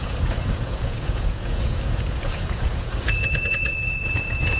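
Bicycle bell rung in a quick run of about seven strikes a little past halfway, leaving a clear ringing tone that lingers. Under it, a steady low rumble of wind on the microphone while riding.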